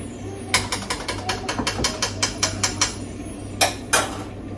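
A quick run of about a dozen light, sharp clicks, then two louder clacks near the end: kitchenware being handled at the stove.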